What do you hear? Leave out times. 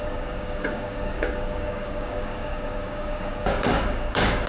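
A mallet striking a metal prism mould about a dozen times in two quick runs of sharp knocks, some with a brief ring. The knocks loosen the mould from the hardened mortar prisms for demoulding.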